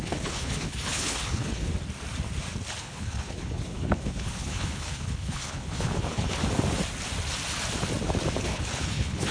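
Wind buffeting a phone microphone on a sailboat under way, with choppy water washing along the hull beneath it. The noise is steady and rough, with a low rumble that rises and falls.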